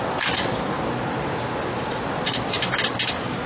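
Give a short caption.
Scattered small metallic clicks and clinks of hand tools and fasteners being worked on a motorcycle's rear bodywork, over a steady background hiss.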